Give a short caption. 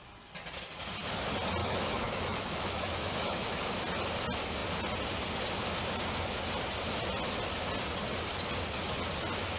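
Large multi-row radial aircraft piston engine running with its propeller turning, a loud, steady, dense roar.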